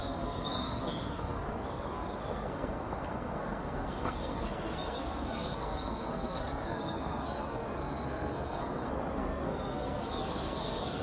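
Shallow gravel-bed stream flowing with a steady rush, while a songbird sings high phrases in bouts over it. A few sharp clicks near the end.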